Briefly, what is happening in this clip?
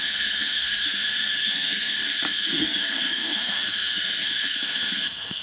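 Steady high-pitched chirring of an insect chorus, with a few faint short sounds over it.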